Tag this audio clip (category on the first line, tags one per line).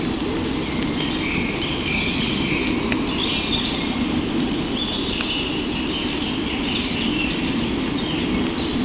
Soundscapes > Nature
alice-holt-forest
artistic-intervention
data-to-sound
Dendrophone
natural-soundscape
nature
sound-installation
soundscape
weather-data